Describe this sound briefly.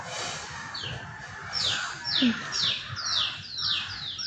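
Munias chirping in quick series of short, high, downward-sliding notes, with crows cawing at times.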